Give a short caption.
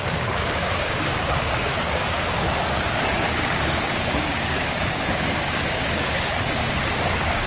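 Shallow mountain stream running over a rocky bed: a steady rush of water.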